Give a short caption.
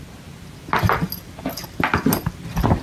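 A cat's paw and claws tapping and scraping at a tablet's glass screen.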